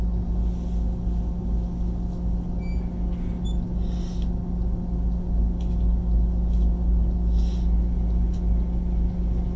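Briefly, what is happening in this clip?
Steady low rumble and hum inside an ICE high-speed train standing at a platform.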